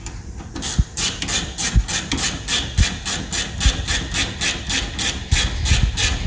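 Ratcheting wrench clicking in a quick, even rhythm of about five clicks a second as a rear brake caliper bolt is run in, with a few dull knocks.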